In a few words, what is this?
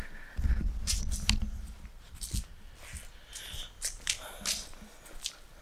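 handling noise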